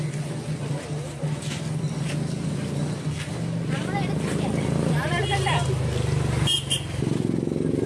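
A motorcycle engine running at low speed close by, a steady low hum that grows louder near the end, mixed with the voices of people walking in a procession.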